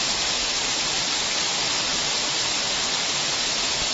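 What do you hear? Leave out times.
Waterfall: a steady, unbroken rush of falling water, a constant hiss weighted toward the high end.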